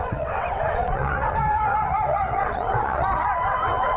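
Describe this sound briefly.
A pack of harnessed sled dogs, mostly huskies, yelping, whining and howling all at once in many overlapping, wavering cries: the excited clamour of a team on the gangline, eager to set off.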